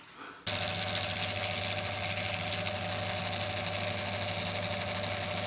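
A woodworking bandsaw running steadily, coming in abruptly under half a second in after a short click, with a low motor hum, a steady whine and hiss.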